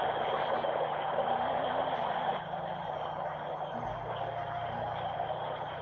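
Steady background hiss with a faint low hum, thin in tone like a phone-quality voice recording.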